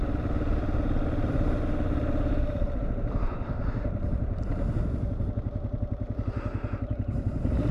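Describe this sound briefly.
2009 Kawasaki KLR650's single-cylinder engine running steadily while the motorcycle rides along.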